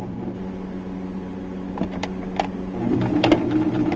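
Old electric sewing machine's motor humming, then running louder and faster about three seconds in as the needle stitches through thick terry-towel fabric, feeding in reverse. A few sharp clicks come through along the way.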